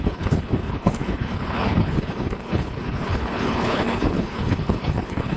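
Detroit Diesel 6-71 two-stroke inline-six diesel of a 1969 Hahn fire truck running at highway speed, heard from the open cab under heavy wind buffeting on the microphone.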